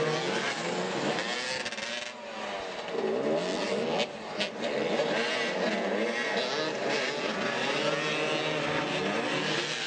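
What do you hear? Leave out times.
Several motoball motorcycles' engines running and revving together, their pitches constantly rising and falling as the riders accelerate and back off around the pitch.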